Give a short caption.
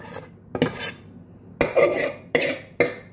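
A metal spoon scraping and clinking against the inside of a metal cooking pot, again and again at an irregular pace, as cooked ground beef is scraped out of it.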